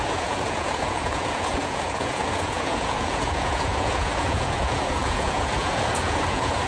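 Steady road noise inside a moving car's cabin: tyres hissing on the wet highway, with a low rumble beneath.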